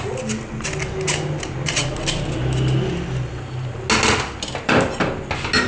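A metal spoon clinks and scrapes against a steel mesh strainer and a steel saucepan as boiled vermicelli is knocked into sugar syrup. Two louder metal knocks come about three and a half and four and a half seconds in.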